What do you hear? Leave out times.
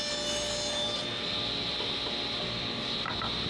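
Ridgid table saw running steadily as a 3/4-inch birch plywood panel is fed through it, trimming a thin strip off.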